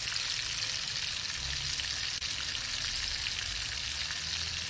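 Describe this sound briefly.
Redfish fillets frying in a pan: a steady, dense sizzle with a low rumble underneath.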